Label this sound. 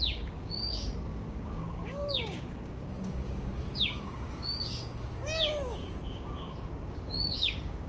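bird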